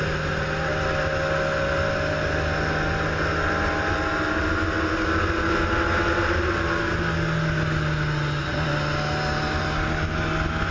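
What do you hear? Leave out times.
Engine of a ridden vehicle running steadily under way, its pitch drifting slowly up and down, over a heavy low rumble of wind and motion.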